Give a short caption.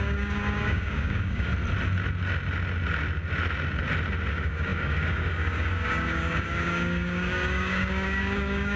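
U-car race car's engine running hard at racing speed.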